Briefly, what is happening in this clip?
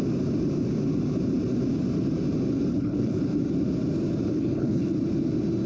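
Rushing air and ducted-fan noise from a camera in the cockpit of a 90 mm electric ducted fan RC jet in flight.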